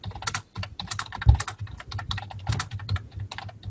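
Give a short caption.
Computer keyboard being typed on.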